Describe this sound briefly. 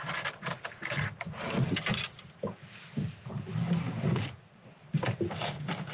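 Clattering, clicking and knocking as items are handled and rummaged through in a boat cabin's galley cupboards, over a steady low hum.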